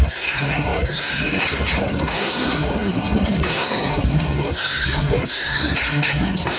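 Forging hammer striking hot steel in a closed die, with a ringing metal clank about once a second over a steady low machine hum.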